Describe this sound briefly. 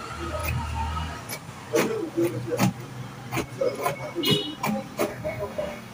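Organza being handled and cut with fabric scissors on a cutting table: a long run of small clicks, snips and rustles.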